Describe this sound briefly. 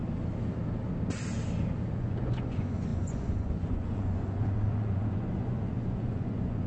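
Iveco Eurocargo truck's engine running steadily while driving, heard from inside the cab, with a low hum that swells a little now and then. A few short hisses break in.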